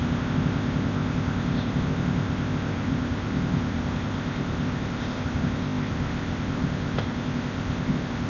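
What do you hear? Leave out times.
A steady low hum of background room noise.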